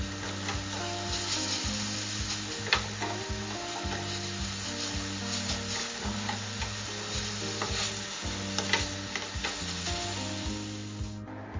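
Grated coconut and chili spice paste sizzling in oil in a frying pan, stirred and scraped with a wooden spatula while it is fried until fairly dry for serundeng. The sizzling cuts off suddenly near the end.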